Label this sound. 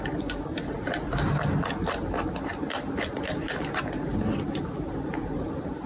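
computer mouse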